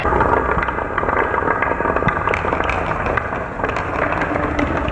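Several glass marbles rolling and clattering down wooden zigzag tracks and curved plastic slope pieces: a steady rolling rumble with many small clicks as they knock against the track walls and each other.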